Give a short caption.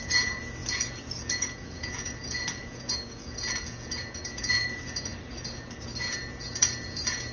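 Metal teaspoon stirring sugar into coffee in a ceramic mug, clinking rapidly against the inside of the mug with a steady ringing tone.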